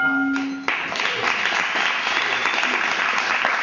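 Applause from a group of people, starting about a second in, right after a steady pitched tone cuts off.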